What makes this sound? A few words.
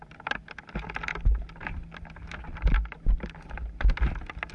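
underwater clicking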